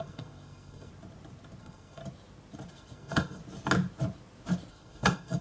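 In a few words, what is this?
fan blade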